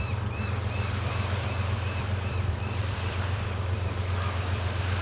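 Low, steady drone of a distant BNSF freight train's diesel locomotives, under lapping waves and light wind on the microphone. A gull's quick run of high repeated calls fades out about two thirds of the way through.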